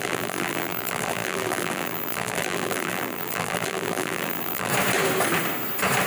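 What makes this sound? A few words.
mask machine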